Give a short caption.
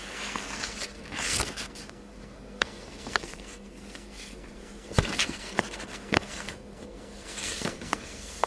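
Handling noise: irregular taps, clicks and short rustles, like paper and a sticker sheet being handled close to the microphone, over a faint steady hum.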